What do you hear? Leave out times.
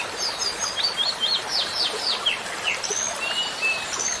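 A dense chorus of many small songbirds chirping and trilling, overlapping without pause, over a steady hiss of running water.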